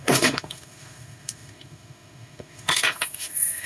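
Clear plastic stamp-set cases handled on a desk: one sharp clack about a third of a second in as a case is set down, then clicking and scraping of plastic near the end as the next case is picked up from a stack.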